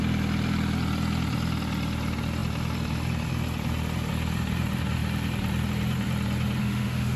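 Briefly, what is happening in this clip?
MV Agusta Brutale Rush 1000's 998 cc inline-four engine idling steadily.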